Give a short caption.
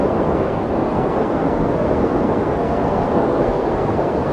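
Steady, unbroken rushing white noise with a few slight, slow swells in level.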